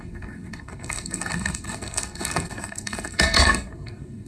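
Scissors snipping through a plastic courier mailer bag, the plastic crinkling and rustling with many small clicks; a short, louder crackle about three and a half seconds in.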